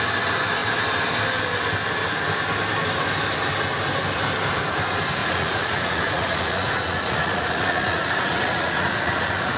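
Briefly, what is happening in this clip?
Handheld gas torch burning with a loud, steady hiss as its flame is held on a glass vase turning on a blowpipe.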